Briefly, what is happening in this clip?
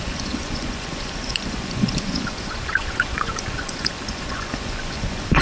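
Underwater sound picked up by a camera beneath the sea surface: a low muffled rumble with scattered small clicks and crackles.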